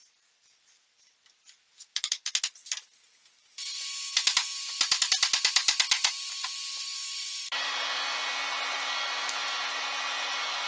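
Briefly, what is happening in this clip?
Bursts of rapid tapping and rattling as the wooden joints of a carved oak chair are knocked and worked loose, with quiet gaps between them.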